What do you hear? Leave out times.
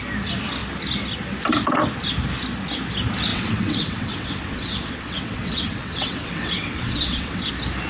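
Bell peppers being handled.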